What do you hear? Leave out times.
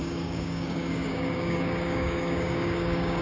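Electric countertop blender motor running steadily, blending mango milkshake: a constant hum with a few steady tones over a whirring haze.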